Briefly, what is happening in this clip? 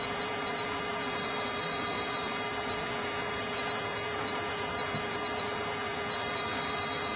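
Steady electrical hum with several constant high tones over a low hiss.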